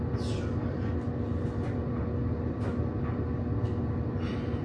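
Steady low background hum with a faint constant tone in it, broken by three short, faint hissing sounds: about half a second in, near three seconds, and about four and a half seconds in.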